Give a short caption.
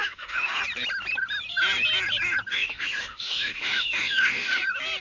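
A flock of Eurasian teal calling.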